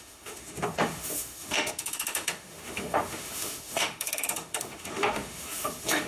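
A socket ratchet clicking in quick runs as it is swung back and forth to tighten a frame bolt, with a sharper knock every second or so.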